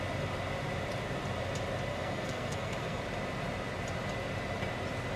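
Kitchen exhaust fan over the stove running, a steady rushing hum with a faint high whine, and a few faint ticks scattered through it.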